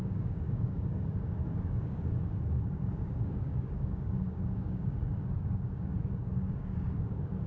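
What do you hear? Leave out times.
Steady low rumble of a car driving at highway speed: tyre, road and engine noise heard from inside the cabin.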